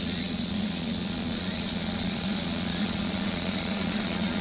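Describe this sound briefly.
Steady chorus of summer insects, a continuous high shrill that does not let up, over a steady low hum.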